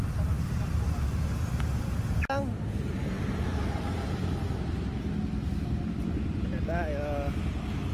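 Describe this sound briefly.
Steady low rumble of motorcycle and vehicle engines with road traffic.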